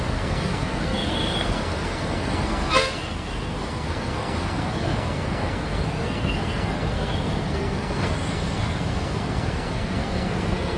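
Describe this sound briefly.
Steady street traffic noise.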